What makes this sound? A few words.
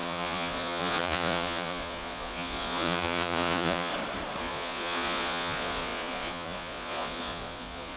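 waves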